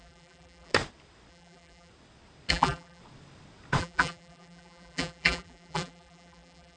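Tennis ball struck by rackets and bouncing on a hard court during a rally: a series of sharp pops, about a second apart at first, then several in quick pairs.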